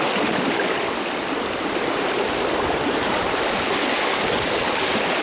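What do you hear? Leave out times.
Seawater washing and rushing along a rocky shore: a steady noisy wash that swells and eases.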